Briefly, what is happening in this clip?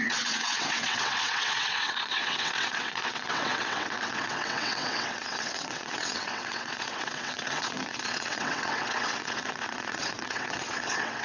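CO2-shielded MIG welding arc crackling steadily as a bead is laid on a steel axle housing.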